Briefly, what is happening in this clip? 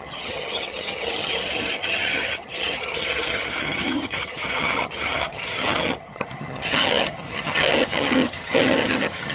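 Hand-held turning chisel cutting the outside of a spinning wooden bowl blank on a wood lathe: a continuous scraping, rasping hiss of shavings coming off.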